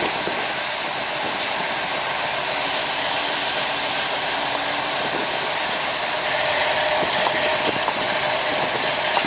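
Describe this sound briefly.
GE diesel locomotives running steadily, just coupled to a train.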